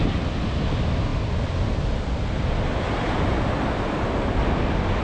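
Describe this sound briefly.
Wind buffeting the microphone: a steady, loud rushing rumble, heaviest in the low end.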